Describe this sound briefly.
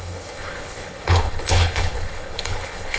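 Canon F-1N 35 mm SLR film camera's controls being worked by hand: a string of sharp mechanical clicks, some with a short metallic ring, and a few brief ratcheting rattles.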